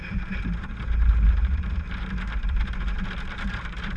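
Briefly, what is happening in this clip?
Car cabin in a rainstorm: steady low engine and road rumble, with raindrops tapping on the windshield as fine scattered clicks.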